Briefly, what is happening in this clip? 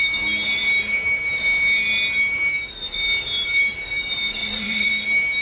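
Coal hopper cars of a freight train rolling past, their steel wheels squealing on the rail: one steady high-pitched squeal with wavering higher squeals over the rumble of the cars.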